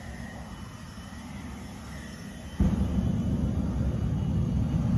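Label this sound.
jet engine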